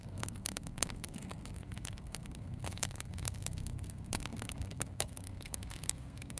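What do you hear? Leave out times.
Wood campfire crackling.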